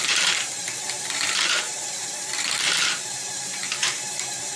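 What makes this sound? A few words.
LEGO ball machine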